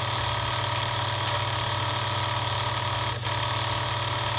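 Sinclair QL Microdrive running, its small motor spinning the endless-loop tape cartridge with a steady drone while it reads the directory. The drive sounds horrible, which the owner puts down to the machine's age.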